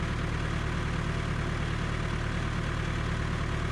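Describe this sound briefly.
Fendt Farmer 108 tractor's diesel engine running steadily while its front hydraulic lift is loaded against a crane scale.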